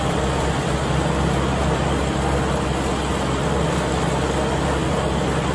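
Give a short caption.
Kubota MX5200 tractor's four-cylinder diesel engine running steadily under load, driving a New Holland haybine (mower-conditioner) through standing hay, heard close up from the tractor seat.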